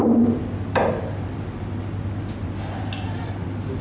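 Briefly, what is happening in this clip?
Pool balls clacking during a nine-ball shot: sharp clicks of cue and ball strikes.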